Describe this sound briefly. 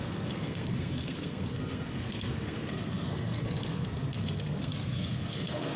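Light rain pattering steadily on wet roofs and pavement.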